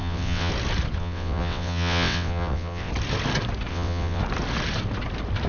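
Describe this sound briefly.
Sailboat's auxiliary engine running steadily under motor, with wind and water noise.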